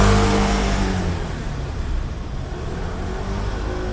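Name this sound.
motor vehicle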